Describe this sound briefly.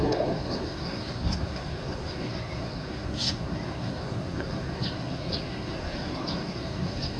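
Birds chirping: many short, high calls scattered throughout over a faint, steady background, with a few sharp clicks.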